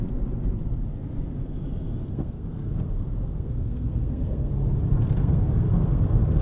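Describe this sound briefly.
Steady low rumble of a vehicle heard from inside its cabin.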